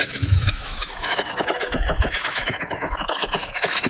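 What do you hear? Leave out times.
Chef's knife chopping green onions on a wooden cutting board.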